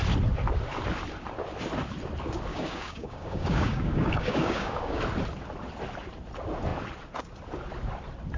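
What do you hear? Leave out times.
Wind buffeting the microphone: a rushing noise, heaviest in the low end, that swells and eases in gusts.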